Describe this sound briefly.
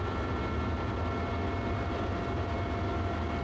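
Helicopter in steady flight, heard from on board: a loud, unchanging engine and rotor noise with a constant high whine.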